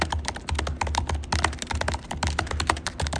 Sound effects > Human sounds and actions
Recording of person typing email on Apple MacBook Air in quiet university lounge. Recorded September 2, 2025.